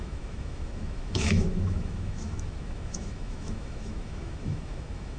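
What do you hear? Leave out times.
Small sharp clicks and taps of a diamond-painting pen placing resin drills on the sticky canvas.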